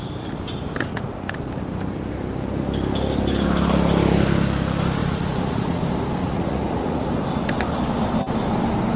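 Road traffic noise: a steady rumble and hiss, with a vehicle passing about three and a half seconds in, swelling and falling in pitch as it goes. A few short sharp clicks come through near the start and near the end.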